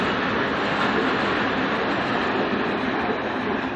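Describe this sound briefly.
A freight train of loaded open wagons rolling past, its wheels rumbling steadily on the rails.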